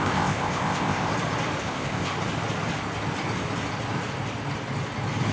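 Honda Civic Wonder's carbureted four-cylinder engine idling steadily while it warms up.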